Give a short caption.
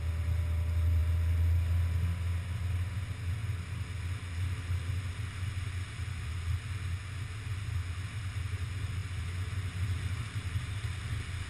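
A car driving at road speed, heard through a camera mounted on the outside of the car: wind buffeting the microphone in a steady low rumble, with road and engine noise under it.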